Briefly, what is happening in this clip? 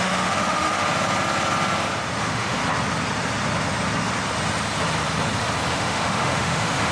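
Heavy truck engine running steadily under load as the truck crawls through mud on rubber tracks over its tandem rear dual wheels, with a higher whine over the engine note.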